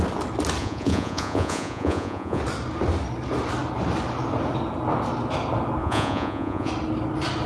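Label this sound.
knocks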